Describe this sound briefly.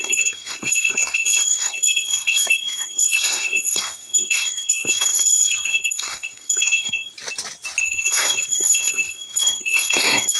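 Bear bells jingling and ringing in time with a hiker's steps along a mountain trail.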